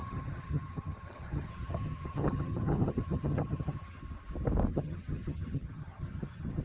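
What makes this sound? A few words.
wind noise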